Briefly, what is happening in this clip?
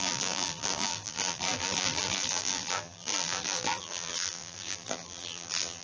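Hand saw cutting through a green bamboo tube, in fast back-and-forth strokes with a few brief pauses.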